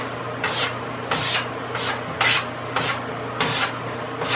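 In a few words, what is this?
chalk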